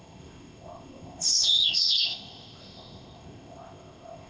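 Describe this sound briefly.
Yellow-fronted canary (Mozambique canary) singing.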